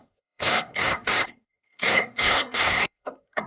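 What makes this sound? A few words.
ratchet wrench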